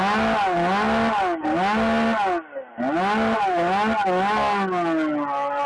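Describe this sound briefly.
Husqvarna 562 XP two-stroke chainsaw running at high revs, its pitch rising and falling over and over as the throttle is worked.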